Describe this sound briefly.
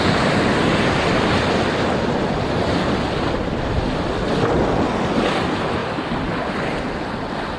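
Whitewater rapids rushing and churning loudly around a packraft, heard up close from the boat, with wind noise on the microphone.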